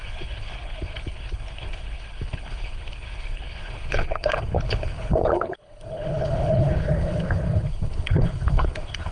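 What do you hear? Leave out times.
Underwater sound heard through a camera's waterproof housing: a steady watery hiss with scattered clicks and knocks.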